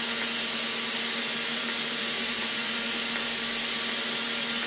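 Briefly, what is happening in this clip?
TIG welding arc running steadily on a stainless steel exhaust manifold flange: an even hiss with a low, steady hum underneath.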